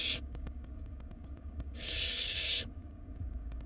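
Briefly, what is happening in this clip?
Barn owl nestlings giving their rasping hiss calls, the 'snoring' of owlets begging for food.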